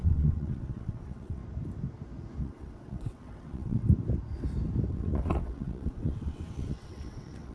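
Handling noise from gloved hands working at the wiring and small metal brackets on a Subaru CVT valve body: irregular low rustling and rubbing with a few small metal clicks, the sharpest about five and a half seconds in.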